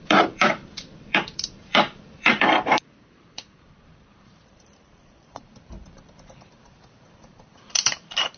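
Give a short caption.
Kitchen food-prep clatter: a run of sharp clicks and knocks from a knife on a wooden cutting board and from spice jars, a sauce bottle and a plastic bowl being handled on the counter, with pauses between.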